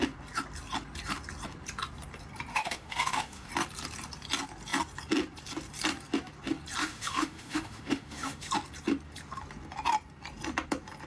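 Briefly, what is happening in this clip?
Thin ice cubes being bitten and chewed: a fast, steady run of crisp crunches.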